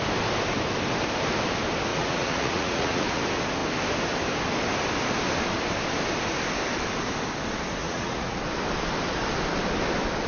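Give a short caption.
Water pouring over a river weir, a steady, even rush of white water.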